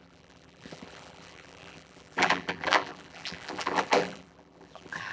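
A door being opened, heard as a run of knocks and rattles lasting about two seconds, starting about two and a half seconds in after a quiet start.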